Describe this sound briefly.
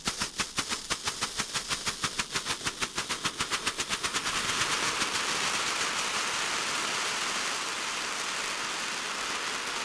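Small cone fountain firework burning.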